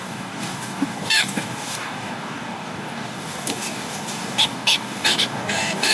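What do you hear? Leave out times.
A dog's squeaky toy squeaking as the small dog bites and squeezes it.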